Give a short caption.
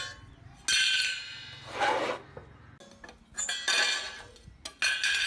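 Stainless steel burner rings and metal parts of a gas stove being lifted off and set down, clinking and clanking about half a dozen times with a short ring after each.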